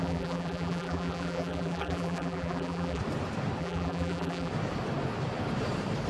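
Electric train on the Flåm Line running along the track, heard from the cab: a steady rumble of wheels on rail.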